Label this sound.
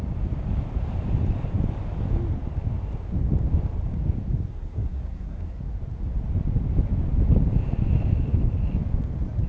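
wind noise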